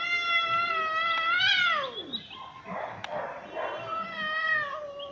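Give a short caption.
A domestic cat yowling in a threat display.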